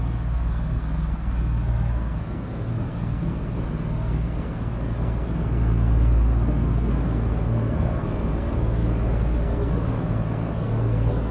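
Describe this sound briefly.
A steady low rumble with a constant hum, like a motor running.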